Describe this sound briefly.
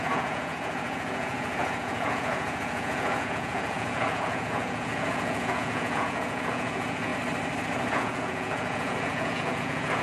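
One-bag concrete mixer running steadily with a constant low hum as its drum is tilted by the handwheel, with light knocks now and then.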